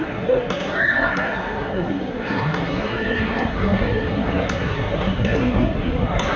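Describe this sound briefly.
Badminton rackets striking shuttlecocks in many sharp, irregular smacks from several courts at once, over a steady hubbub of players' voices in a large gym hall.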